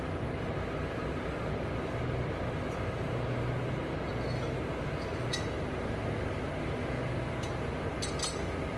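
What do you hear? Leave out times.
Steady mechanical drone of idling trucks.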